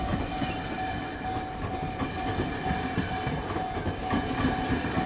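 Train passing close by, its wheels clattering steadily over the rails in a dense rumble, with a steady ringing tone held over it for most of the time.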